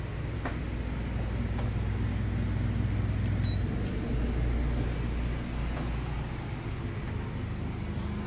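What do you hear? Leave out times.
An engine running steadily with a low rumble whose pitch and loudness shift slightly over time, with a few light clicks and knocks over it.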